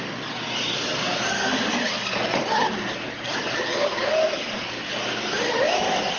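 Electric R/C monster trucks racing on a concrete floor: the whine of their motors and gears rises and falls in pitch as they speed up and slow down.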